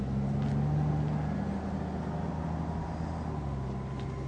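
A vehicle engine idling, a steady low hum, with a few faint ticks over it.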